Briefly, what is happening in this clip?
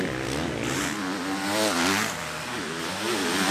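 Motocross bike engines revving hard on the track, the pitch rising and falling again and again as the throttle opens and closes.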